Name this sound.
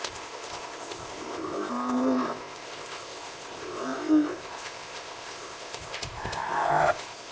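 animal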